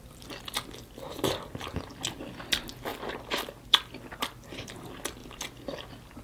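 Close-miked chewing and lip smacking while eating saucy rotisserie chicken, with irregular sharp smacks and clicks about twice a second.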